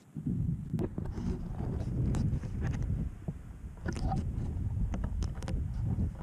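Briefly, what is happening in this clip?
Wind buffeting the camera microphone in gusts, a low rumbling noise.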